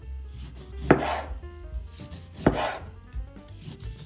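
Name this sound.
knife chopping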